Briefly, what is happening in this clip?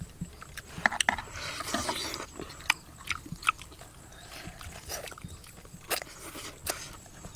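People eating with their hands: chewing and lip-smacking, heard as many short clicks.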